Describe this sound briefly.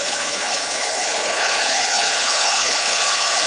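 Handheld hair dryer running steadily, blowing air over wet poured paint, a steady rush with a thin whine.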